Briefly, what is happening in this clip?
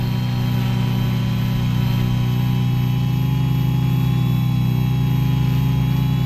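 Quadcopter's electric motors and propellers running steadily, heard close up from the camera on the frame: a buzz of several close tones that drift slightly in pitch as the motor speeds change.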